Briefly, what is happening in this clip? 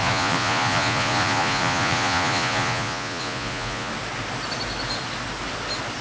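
Small forest stream babbling and trickling steadily.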